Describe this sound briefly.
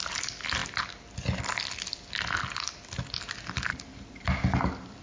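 Raw chicken pieces being stirred into thick batter in a glass bowl with a spatula: wet squelching in irregular bursts.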